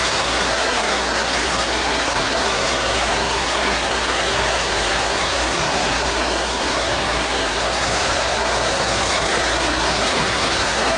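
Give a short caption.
O gauge model trains running on three-rail metal track: a steady whir of wheels and motors.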